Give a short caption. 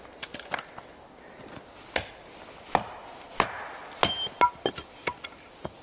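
Small axe chopping and splitting firewood on a stump chopping block.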